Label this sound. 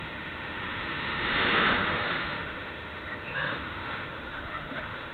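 dog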